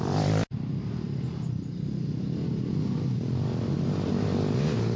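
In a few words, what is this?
pit bike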